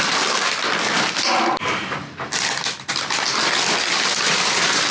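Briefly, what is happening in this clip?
Plastic bags and snack-chip packaging rustling and crinkling as trash is rummaged through by hand, a dense, continuous crackle with a few short lulls.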